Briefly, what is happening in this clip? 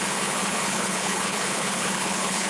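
Military jeep engine idling steadily with an even, regular pulse.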